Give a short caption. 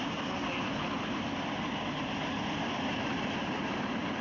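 A passing train rumbling steadily without a break.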